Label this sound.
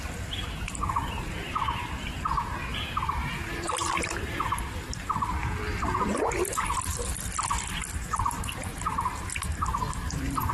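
water splash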